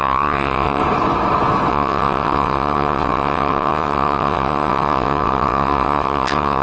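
Propane weed-burner torch burning with a steady, even rushing hiss. It is running low, a weak flame that the user calls a little drizzle burn rather than the full blast he expects.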